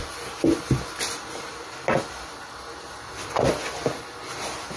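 About five short, soft knocks and bumps, the loudest about three and a half seconds in, as a thin sheet of rolled noodle dough is handled with a rolling pin on a wooden board.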